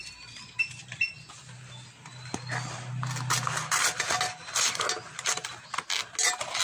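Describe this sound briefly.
Scissors snipping through a banana leaf around an aluminium pot lid, with many short sharp clicks and clinks of metal.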